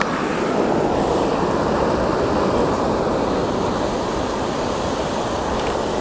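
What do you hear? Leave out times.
Water spilling over a low concrete weir and the river rushing past: a steady, even rush of water.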